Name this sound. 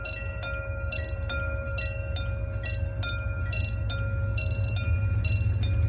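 crossing bell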